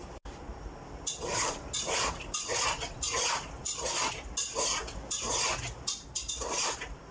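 A slotted spatula stirring chicken and mushrooms in a nonstick pot, scraping and knocking against the pan in quick repeated strokes, about two or three a second. The stirring starts about a second in.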